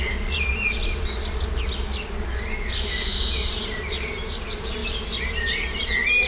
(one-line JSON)
{"title": "Yzeure, Rue des Trois Pressoirs, Bees and birds", "date": "2011-05-21 13:44:00", "description": "France, Auvergne, Yzeure, Bees, birds, binaural", "latitude": "46.56", "longitude": "3.35", "altitude": "241", "timezone": "Europe/Paris"}